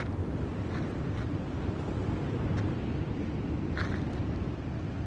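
Wind rumbling on the phone's microphone over a steady hiss, with a few faint short scuffs of footsteps on a dirt path.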